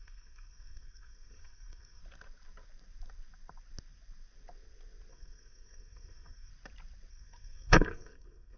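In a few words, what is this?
water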